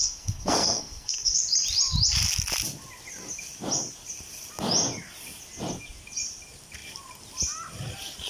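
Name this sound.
bird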